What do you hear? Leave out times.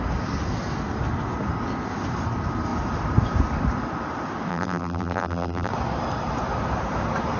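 Portland Aerial Tram cabin pulling out of the station: a steady low rumble and hiss from the car and its haul cables.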